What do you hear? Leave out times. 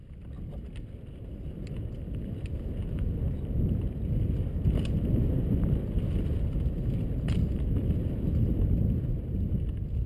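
Downhill mountain bike riding fast down a dirt trail.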